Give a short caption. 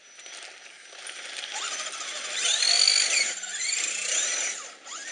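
Electric motor and gear drive of an Axial SCX10 1/10-scale RC crawler whining under throttle, its pitch repeatedly rising and falling as the throttle is worked.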